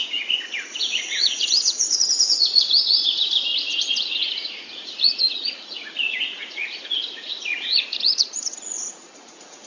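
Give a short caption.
Birds singing.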